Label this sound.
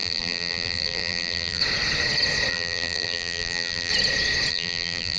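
cricket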